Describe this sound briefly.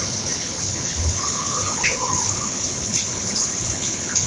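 Outdoor ambience: a steady high-pitched drone, typical of insects such as crickets or cicadas, with short bird chirps scattered through it.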